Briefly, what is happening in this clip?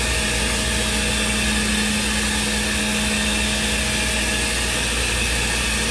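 Thermwood CNC router running: steady spindle whine and hiss.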